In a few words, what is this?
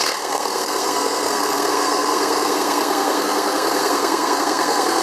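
diesel engine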